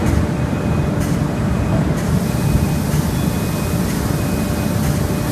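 Steady machinery noise from an automated sand-core making line: a low rumble with faint steady tones, and a high hiss that grows louder about one and a half seconds in.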